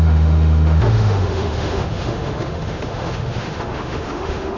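A steady low hum stops abruptly about a second in. Then wind buffets the microphone and water rushes along the hull of a sailboat under way.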